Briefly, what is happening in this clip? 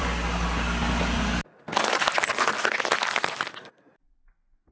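A run of separate short takes of a car tyre rolling onto crunchy things and crushing them, with cracking and crunching as wafer ice-cream cones and other items break under the wheel.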